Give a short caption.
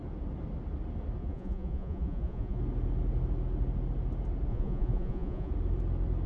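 Car engine and tyre-on-road noise heard from inside the cabin while driving on a highway, a steady rumble with an engine hum that shifts in pitch a few times.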